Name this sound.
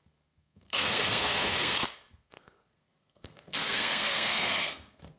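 drill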